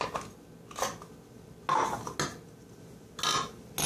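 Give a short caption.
Small metal and plastic parts (screws, a metal clamp ring, a screwdriver and pipe fittings) being handled and set down on a granite countertop: irregular clinks and clacks.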